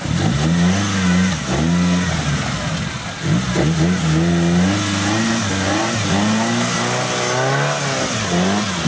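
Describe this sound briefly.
Engine of a small Suzuki Samurai 4x4 revving up and down again and again as it is driven through a deep mud rut.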